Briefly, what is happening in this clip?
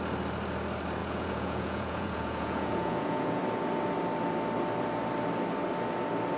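Steady drone of a heavy diesel engine running.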